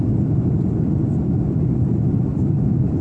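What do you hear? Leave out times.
Steady cabin noise of an Airbus A340-300 in flight, heard from a window seat over the wing: a dense, even low rumble of its CFM56 engines and rushing air.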